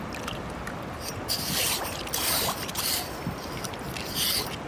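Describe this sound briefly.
Small hand claw rake scraping and splashing through wet sand in shallow seawater, digging for clams. It comes as a run of short, scratchy, splashing strokes.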